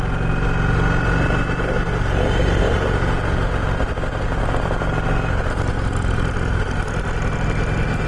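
Motorcycle engine running steadily at cruising speed, with wind noise over the microphone.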